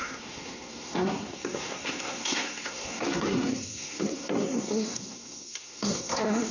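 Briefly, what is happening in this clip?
Scattered clanks and knocks of sheet metal being worked.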